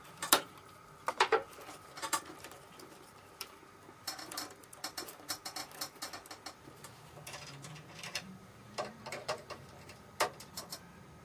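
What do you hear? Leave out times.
Hand tools and metal trim clicking and tapping against a vintage Vespa's steel body as floor runner strips are fitted and their screws and nuts tightened: scattered sharp clicks.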